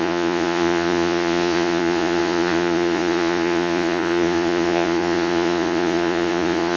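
A steady machine hum holding one fixed pitch over a soft even hiss, like a kitchen appliance or fan running.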